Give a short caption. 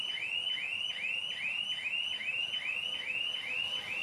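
Warning alarm on a car carrier trailer's hydraulic lift deck, sounding while the upper deck is lowered.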